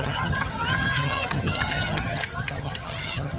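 Young boys shouting and cheering together, many high voices overlapping, celebrating a scored penalty in a shootout. A few low thumps sound under the voices early on.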